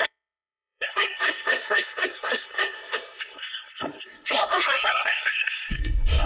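Human laughter: a fast run of snickering giggles, about four or five a second, begins after a short silence. A louder burst of laughter comes in about four and a half seconds in, and a low hum enters near the end.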